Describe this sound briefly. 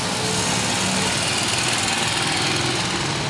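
A line of motorcycles riding past one after another at low speed, engines running steadily, the pitch rising and falling as each bike passes close by.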